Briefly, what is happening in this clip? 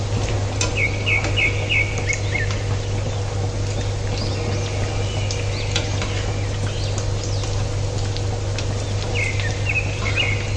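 Breaded bread patties shallow-frying in oil in a pan, a steady sizzle with small crackles, over a constant low hum.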